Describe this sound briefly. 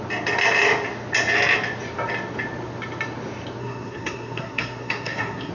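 Bolts and steel bed-frame tubes clinking and rattling as they are handled and fitted.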